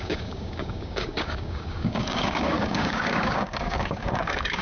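Airsoft gas grenade going off: a rush of hissing gas lasting about a second and a half, starting about two seconds in and cutting off sharply, after a few sharp clicks and knocks. Wind rumbles on the microphone throughout.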